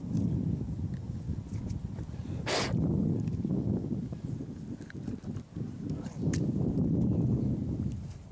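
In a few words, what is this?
wind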